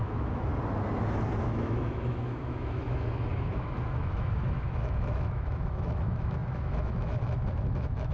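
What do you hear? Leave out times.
Road traffic passing close by: a steady low rumble.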